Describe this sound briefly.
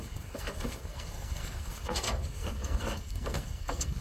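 Ceramic floor tiles clacking and knocking as they are handed down from a pickup truck bed and set into a metal wheelbarrow.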